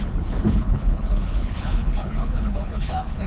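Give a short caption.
Car engine idling, heard from inside the cabin as a steady low hum, with faint voices over it.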